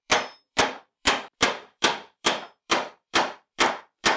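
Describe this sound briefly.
A steel-headed hammer with a wooden handle driving a nail into a wooden plank.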